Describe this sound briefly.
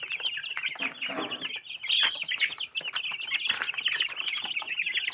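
A flock of young Barred Plymouth Rock chickens peeping and clucking without a break, many high calls overlapping.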